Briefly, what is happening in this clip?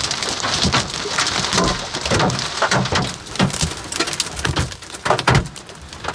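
Hail and rain hitting the roof and windshield of a Subaru Crosstrek, heard from inside the cabin.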